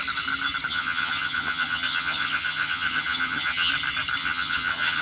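Frogs calling in wet grass at night: a fast, even pulsing call that keeps going, over a low steady hum.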